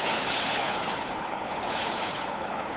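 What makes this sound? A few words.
jet engine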